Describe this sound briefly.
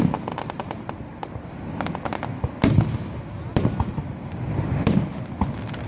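Aerial fireworks exploding in steady succession.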